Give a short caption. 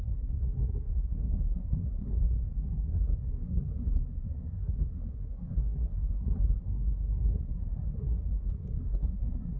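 Steady low rumble of a car driving at speed, road and engine noise heard from inside the car.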